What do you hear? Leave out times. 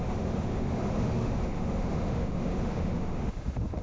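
Car driving along a dirt road, heard from inside the cab: a loud, steady low rumble of tyres and engine.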